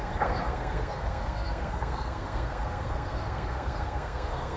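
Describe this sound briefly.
Small birds chirping and calling.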